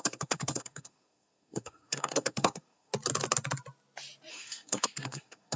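Computer keyboard typing: runs of quick keystrokes separated by short pauses.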